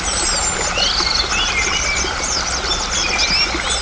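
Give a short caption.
A dense chorus of small songbirds chirping and trilling continuously.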